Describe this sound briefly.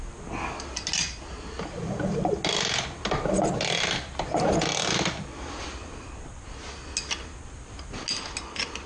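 Scattered clicks, taps and clinks of hand tools and small metal parts handled on a bench while working on a two-stroke dirt bike cylinder and its power valve.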